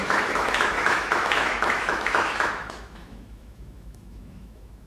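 Audience applauding in a hall; the applause dies away about three seconds in, leaving a quiet room.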